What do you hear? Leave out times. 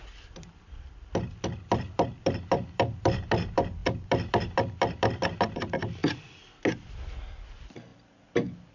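Hand-chiseling a log notch.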